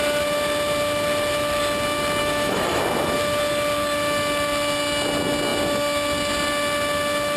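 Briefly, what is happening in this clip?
Electric motor and propeller of a Multiplex EZ Star RC plane running with a steady whine, heard from the onboard camera.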